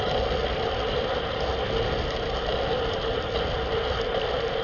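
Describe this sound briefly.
Steady riding noise of a bicycle moving fast: wind on the microphone and tyre and road rumble.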